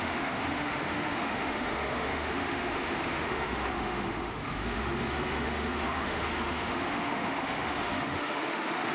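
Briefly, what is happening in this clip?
Heavy diesel machinery running steadily: a tipper dump truck unloading dirt and a Shantui crawler bulldozer moving on its steel tracks pushing dirt.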